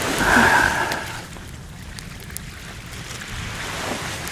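Gentle waves washing on a sandy shore, as a low, steady hush. A brief louder sound swells over the first second and a half.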